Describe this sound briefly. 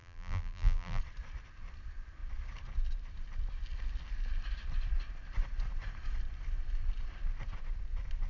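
Wind rumbling on the microphone over a steady hiss.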